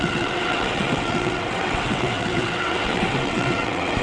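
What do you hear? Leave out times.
Seibu Shinjuku Line electric commuter train passing over a level crossing.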